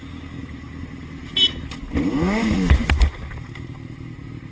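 Sport motorcycle engine rumbling low, then revving up and back down, followed by two loud clattering impacts as the bike falls over onto the pavement. A short high squeak comes about one and a half seconds in.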